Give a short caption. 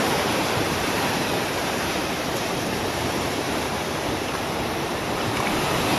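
Sea waves washing.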